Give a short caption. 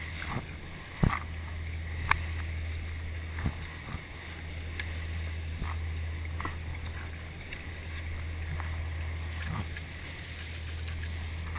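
Surfski hull running in the foaming wake of a dredger, with continuous rushing, churning water under a steady low rumble, and scattered short splashes and knocks from paddle strokes.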